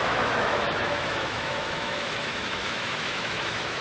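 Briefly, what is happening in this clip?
A Scania tractor unit with a low-loader trailer drives past close by: diesel engine running and tyres on wet asphalt.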